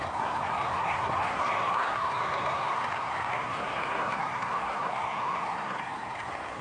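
CB radio in a motorcycle helmet headset hissing with static over a weak, garbled incoming transmission; it opens just after the start and fades out near the end.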